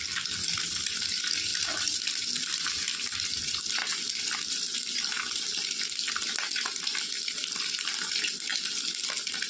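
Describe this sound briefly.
Scrambled eggs sizzling steadily in a steel kadai as a steel spatula stirs them, with frequent clicks and scrapes of the spatula against the pan.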